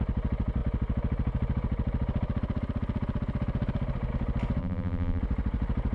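Off-road motorcycle engine running at low revs as the bike is ridden slowly, a steady fast pulse of about a dozen beats a second.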